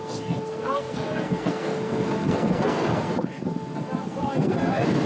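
Wind buffeting the microphone and water rushing past the hull of a Tempus 90 sailing yacht beating upwind through choppy sea, with faint crew voices in the background.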